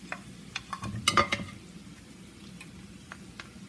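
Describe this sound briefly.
Sliced onions frying with a faint sizzle in a nonstick pan, while food is scraped off a plate into it, with a handful of sharp clinks and knocks of plate and wooden spoon against the pan.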